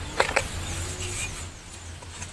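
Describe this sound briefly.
Large knife chopping carrot on a wooden chopping board, mincing it.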